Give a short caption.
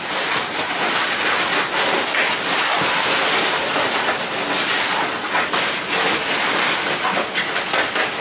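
A waterproof canvas stroller seat liner being fitted: fabric rustling and rubbing as its hook-and-loop tabs are pressed and tucked into the seat, in irregular strokes.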